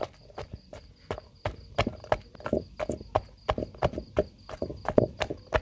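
Wooden pestle pounding halved green mangoes and pounded shrimp in a mortar for green-mango som tam: a steady run of dull knocks, about three a second.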